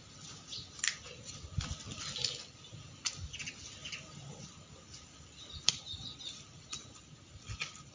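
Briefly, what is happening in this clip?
Dry peanut pods being cracked open by hand, the shells snapping and crackling in irregular clicks, with pods rustling against each other.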